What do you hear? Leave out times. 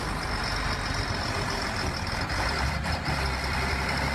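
Caterpillar motor grader's diesel engine running steadily as the grader blades and mixes wet soil.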